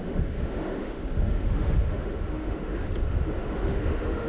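Mountain bike rolling along a dirt trail: low rumble of tyres on the ground and wind on the microphone, with a single sharp click about three seconds in.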